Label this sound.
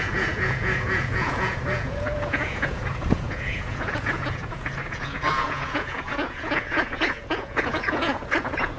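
duck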